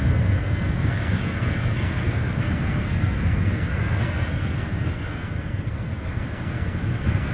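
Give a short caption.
Wind buffeting the microphone, with road and tyre noise, from a Volta BCN Sport electric motorcycle being ridden. There is no engine note.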